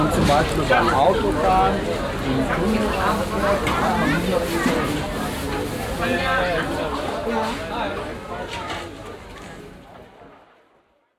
Rüttenscheid, Essen, Deutschland - essen, rüttenscheider markt, saturday market
Am Rüttenscheider Markt zum Markt am Samstag. Hier bei den Ständen der Blumenverkäufer. Die Klänge der Stimmen, Plastiktüten, Gespräche zwischen Kunden und Verkäufer. Im Hintergrund Strassenverkehr.
At the saturday market place. Here at the flower seller point. The sounds of voices - customers and sellers conversation, plastic bags. In The background street traffic .
Projekt - Stadtklang//: Hörorte - topographic field recordings and social ambiences